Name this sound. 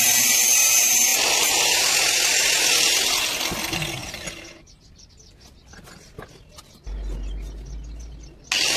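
angle grinder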